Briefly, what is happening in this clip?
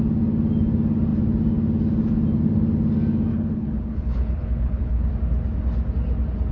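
Diesel railcar under way, heard from inside the passenger cabin: a steady engine hum over the rumble of the wheels on the rails.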